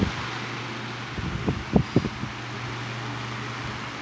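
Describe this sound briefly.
Two oscillating desk fans running together, a 1960s GE oscillating desk fan and a plastic desk fan, their motors humming steadily.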